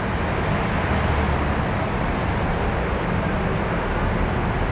Yonghe, New Taipei City - Firework
Firework, Sony ECM-MS907, Sony Hi-MD MZ-RH1